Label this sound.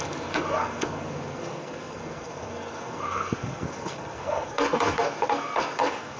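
pooper scooper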